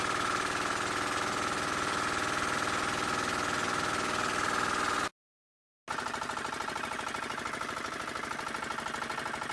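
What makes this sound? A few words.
boat engine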